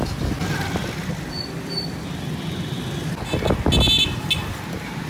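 Honda motorcycle running on the move along a busy street, with traffic around it and a brief vehicle horn toot about three and a half seconds in.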